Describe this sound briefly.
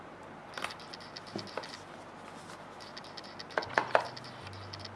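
Fingers knocking and scratching on a rigid black cardboard gift box as it is turned over and its seal picked at.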